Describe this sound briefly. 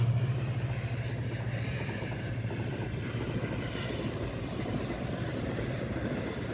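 Diesel locomotive hauling a freight train of empty bulk cement tank wagons past.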